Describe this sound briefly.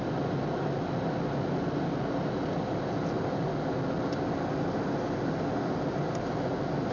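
Steady cabin noise inside a Boeing 737 jet airliner on its landing approach: the even rush of the engines and the airflow past the fuselage, with a few faint steady hums in it.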